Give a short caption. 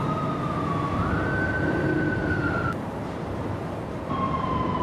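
A siren wailing: its pitch rises and holds briefly, breaks off.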